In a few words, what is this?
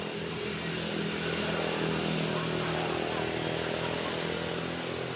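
engine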